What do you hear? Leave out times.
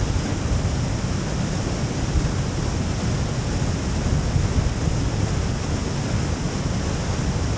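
Moonlight Falls, a waterfall cascading down a granite face into a pool, giving a steady, unbroken rushing of water.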